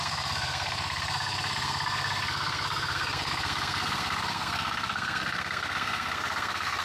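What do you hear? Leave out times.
Sappers SPT-9 9 HP diesel power tiller engine running steadily with a knocking diesel beat.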